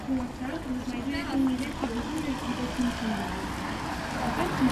Soundwalk along ul. Szpitalna, Kraków, 13.15 - 13.25